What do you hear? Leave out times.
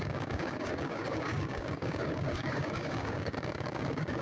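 Daytime fireworks barrage: many small aerial shells bursting in quick succession, their reports merging into a continuous dense crackle with no pauses.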